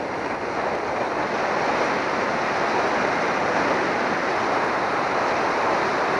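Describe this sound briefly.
Wind rushing over the microphone of a bicycle-mounted camera on a fast road descent: a steady hiss that grows a little louder as speed builds.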